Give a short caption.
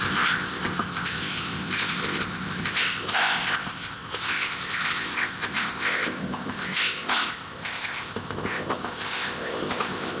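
Skateboard wheels rolling on concrete, a steady rough rumble broken by sharp clacks and knocks of the board.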